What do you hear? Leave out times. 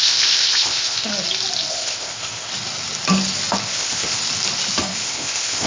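Chopped onions sizzling in hot gingelly (sesame) oil in a non-stick kadai, with a wooden spatula scraping and knocking against the pan as they are stirred.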